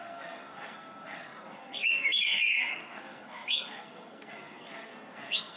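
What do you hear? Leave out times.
Red-whiskered bulbul singing in short bursts.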